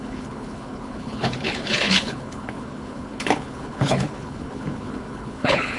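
Small plastic parts and packaging handled on a tabletop: a few short rustles and clicks spaced a second or two apart.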